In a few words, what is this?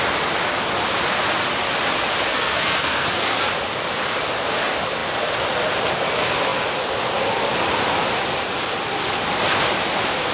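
wind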